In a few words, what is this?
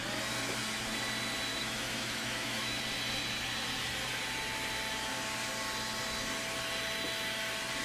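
vacuum cleaner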